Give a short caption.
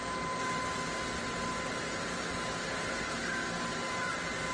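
Makino A51NX horizontal machining center running with a steady machine hum and a constant whine.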